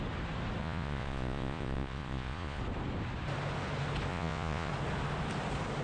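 Four-wheel drive pushing along a flooded, muddy track: a steady rush of water and mud churned up by the tyres, with wind buffeting the outside microphone. The engine's low hum comes through more clearly about halfway through.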